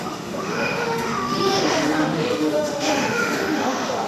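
Many children's voices chattering and calling out at once, a steady hubbub of overlapping high-pitched voices.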